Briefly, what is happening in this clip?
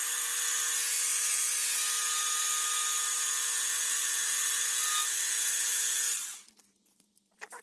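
Benchtop mill spinning aluminium bar stock in its chuck while a lathe cutting tool held in the vise turns it down: a steady motor hum under a loud, high cutting hiss.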